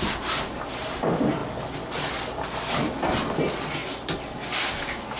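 Kitchen handling sounds: a few light knocks and brief rustles as the bread dough is covered and things are moved about on the counter.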